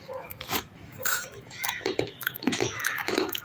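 Crunching as a rolled Doritos Dinamita tortilla chip is bitten and chewed: a dense run of crisp crackles starting about a second in.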